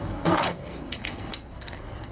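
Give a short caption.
Steel sliding-bar F-clamp being set over a wooden rail and its screw handle turned tight.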